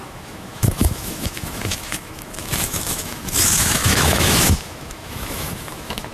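Clothing rustling and handling, with a few sharp knocks about half a second in. Around three and a half seconds in comes a loud rustling, tearing noise lasting about a second, as a paper label is pulled off a T-shirt.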